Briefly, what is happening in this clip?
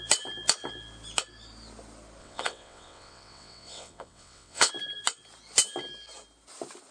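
Hammer striking steel while new 6204 ball bearings are driven into a mini excavator's rusty track rollers and the roller frame.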